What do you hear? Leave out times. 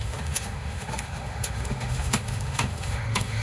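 A heavy knife chopping fish on a wooden log block: sharp, irregular chops, sometimes two or three in quick succession, over a steady low background hum.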